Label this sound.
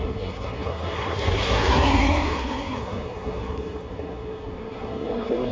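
race car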